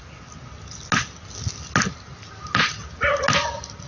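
Four sharp knocks, about one every 0.8 seconds, of a hand-held object struck down onto a large stone.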